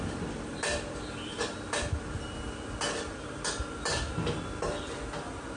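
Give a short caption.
A metal cooking utensil clanking against a wok during stir-frying: about a dozen sharp, irregular strikes.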